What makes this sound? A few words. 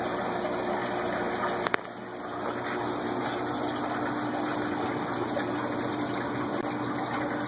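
water pump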